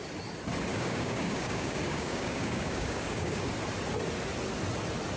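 Rushing river water pouring over boulders, a steady noisy rush that gets louder about half a second in.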